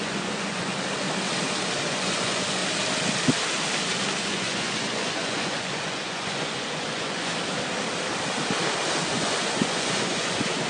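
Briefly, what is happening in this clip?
Steady rush of an overflowing brook pouring floodwater across a road.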